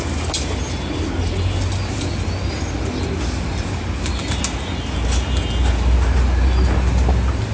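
Flock of domestic pigeons at a water bath, cooing softly with a few wing flaps and sharp claps, over a steady low rumble that grows louder about five and a half seconds in.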